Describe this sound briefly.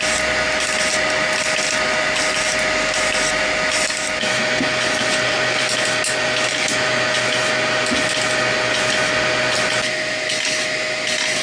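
3D printer filament extruders, a Bondtech BMG and an E3D Titan, driven by stepper motors that rapidly retract and re-feed filament over and over: a steady high stepper whine with many sharp clicks.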